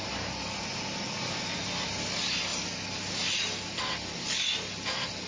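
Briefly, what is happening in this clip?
Lathe running with a long cutting bar shaving a spinning copper goblet blank: repeated rasping cuts over a steady motor hum.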